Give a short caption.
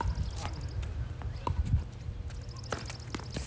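Tennis rally.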